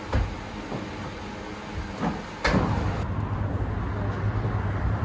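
Scattered soft thuds as rounds of patir bread dough are set down on a plastic-covered table. About two and a half seconds in, these give way to a steady low rumble and hiss.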